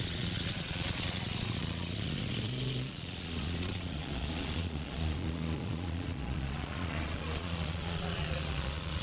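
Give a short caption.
Dnepr sidecar motorcycle's BMW-derived flat-twin engine idling steadily.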